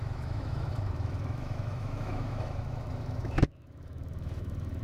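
Motorcycle engine running steadily with a low rumble. About three and a half seconds in there is a single sharp click, and after it the sound drops away briefly and builds back up.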